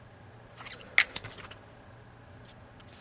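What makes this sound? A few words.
plastic records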